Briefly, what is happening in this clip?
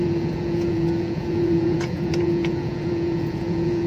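Jet airliner cabin noise as the plane rolls slowly on the runway after landing: a steady engine hum with a lower drone beneath it and small, repeated dips in the hum.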